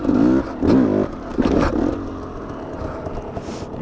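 Dirt bike engine revved in short throttle bursts about once a second, then running more evenly at lower revs.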